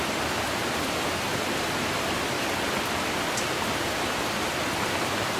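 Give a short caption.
Steady rain falling: an even, unbroken hiss of drops that holds at the same level throughout.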